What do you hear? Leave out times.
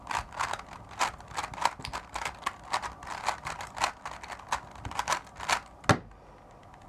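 A 3x3 speedcube being turned quickly through a scramble.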